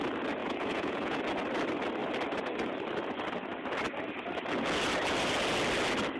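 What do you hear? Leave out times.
Wind rushing over the microphone on a moving moped, with the moped's small engine running under it as a loud, steady rush.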